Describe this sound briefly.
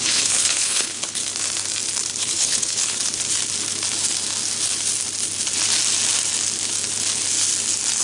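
Halved Brussels sprouts frying cut-side down in hot oil in a stainless steel pot. A steady sizzle runs throughout, with scattered crackles and pops as the cut faces brown.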